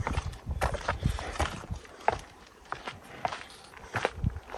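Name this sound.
footsteps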